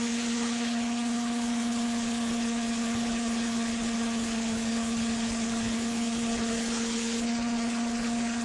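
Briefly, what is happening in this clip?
Propane-fuelled stainless-steel valveless pulsejet engine running continuously with a loud, steady buzz at a fixed pitch, its tube glowing red-hot.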